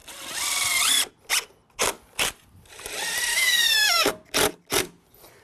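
A cordless impact driver drives two screws into wooden deck skirt boards. Each drive is a run of the motor under load, a rising whine on the first, followed by a few short bursts as the screw is set flush with the wood.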